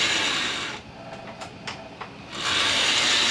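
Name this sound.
model locomotive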